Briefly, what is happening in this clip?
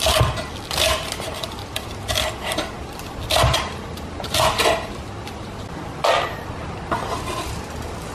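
Dishes, jars and lids clinking and knocking on a kitchen counter as ingredients are handled.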